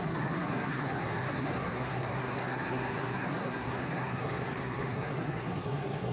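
Neoplan N116 Cityliner bus's Mercedes V8 diesel engine idling steadily.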